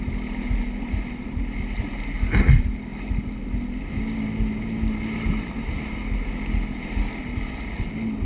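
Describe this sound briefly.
Jet ski engine running steadily at cruising speed, with wind and water spray rushing past.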